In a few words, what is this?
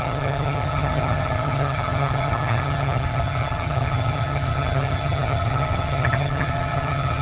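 locomotive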